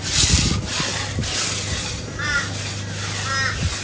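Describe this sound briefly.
A steel edging trowel scraping along the edge of freshly poured concrete in short strokes.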